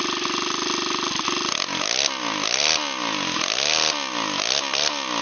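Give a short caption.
Freshly rebuilt Huasheng 49cc four-stroke bicycle engine running steadily at a constant speed, exhausting through a short bent chrome pipe; it runs smoothly after its rebuild.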